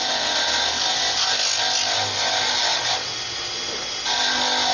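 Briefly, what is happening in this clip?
Bench grinder running with a wire wheel, a saw's brass handle screws held against it to scrub off rust and grime.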